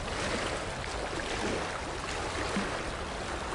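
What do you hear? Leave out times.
Rushing water ambience.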